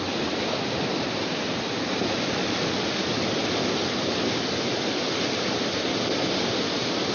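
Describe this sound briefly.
Muddy rain runoff rushing fast down a narrow channel: a steady, even rush of water.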